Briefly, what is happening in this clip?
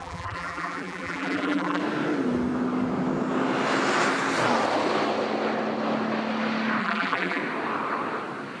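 Nissan GT-R's twin-turbo V6 engine and exhaust driving at speed on the road.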